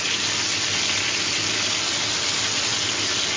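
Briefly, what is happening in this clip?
Stir-frying in a wok: chillies, garlic, ginger and spring onion sizzling in hot oil while a metal spatula scrapes and tosses them.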